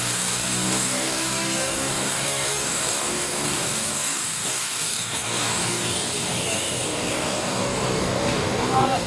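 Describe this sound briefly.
Electric hand power tool running with a high whine that rises and dips in pitch as it is worked.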